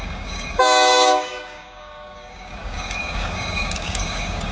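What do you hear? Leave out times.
Air horn of the lead locomotive, an EMD SD40 diesel, blowing the grade-crossing signal as the train approaches: two blasts, a brief one.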